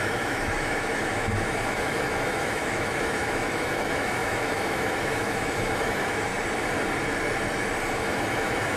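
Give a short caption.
Hot air rework station blowing steadily, reflowing the solder to seat a new memory chip on the graphics card.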